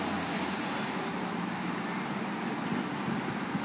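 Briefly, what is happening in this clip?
Busy city street ambience: steady traffic noise with indistinct voices of people around.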